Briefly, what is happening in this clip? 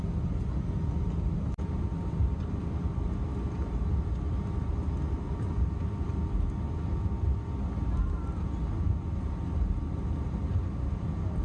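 Airbus A319 heard from inside the cabin: a loud, steady low rumble of engines and airflow, with faint steady tones above it.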